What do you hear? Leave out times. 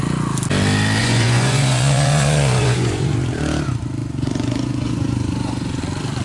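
Twin-shock trials motorcycle engine running unevenly at low revs as the bike is ridden through a hillside section.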